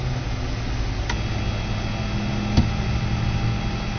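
Kudo3D Bean resin SLA 3D printer running mid-print: a steady low hum, with a faint click about a second in and a single sharper thump nearly three seconds in.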